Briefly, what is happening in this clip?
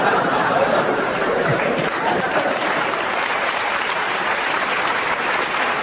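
Audience applauding with some laughter, a dense steady clapping that starts loud and eases off slightly.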